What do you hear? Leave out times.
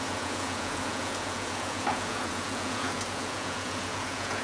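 Sausages and eggs sizzling steadily in a frying pan.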